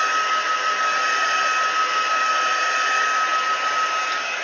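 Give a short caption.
Handheld embossing heat tool blowing hot air steadily, its fan motor giving a steady whine over the rush of air, drying wet ink on cardstock.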